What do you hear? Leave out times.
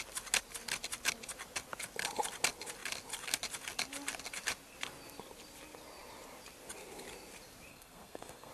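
Knife blade scraping tinder on top of a stump.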